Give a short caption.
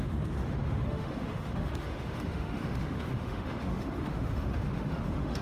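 Busy city-street ambience: a steady low rumble of traffic with passers-by talking and scattered short knocks and clatters.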